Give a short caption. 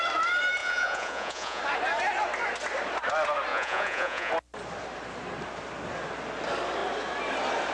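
Stadium crowd shouting and cheering.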